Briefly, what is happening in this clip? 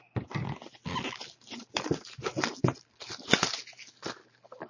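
Hands sliding, setting down and handling cardboard trading-card boxes and foil-wrapped packs on a table: irregular scrapes, light knocks and crinkles, with a faint steady low hum underneath.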